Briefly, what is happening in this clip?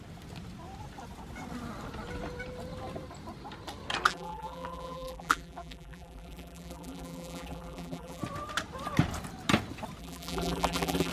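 Hens clucking and calling in and around a wooden coop, with several sharp clicks and knocks from the coop door and its latch.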